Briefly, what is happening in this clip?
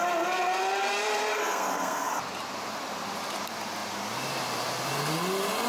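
Lexus LFA's 4.8-litre 1LR-GUE V10 revving hard as the car accelerates away, its note climbing steeply with short drops at each upshift. Two separate pulls.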